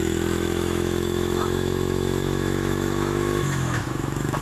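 Pit bike engine running at a steady pitch as the bike rides away, slowly growing fainter. Near the end its note drops and it gets quieter.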